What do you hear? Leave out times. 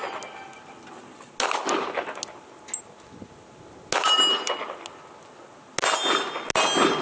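About a dozen pistol shots from a Walther match pistol firing reloaded rounds primed with CCI 400 small rifle primers.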